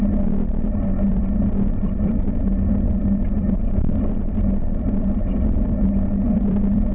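A motor vehicle's engine running at a steady pitch, with a heavy low rumble.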